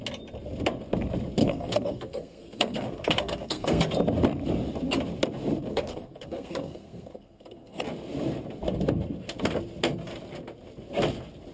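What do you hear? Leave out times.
Wind buffeting the onboard camera's microphone, an uneven rumbling that swells and drops, with scattered clicks and knocks. The race car's engine is not running.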